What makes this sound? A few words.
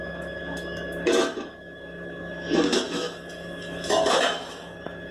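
hum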